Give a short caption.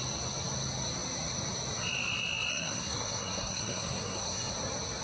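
Night-time insects trilling steadily on two high pitches over a low steady hum.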